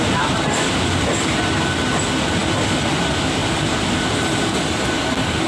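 Steady rumble of train wheels running on rails as freight wagons pass close alongside a moving local train, with a sharp clack about half a second in.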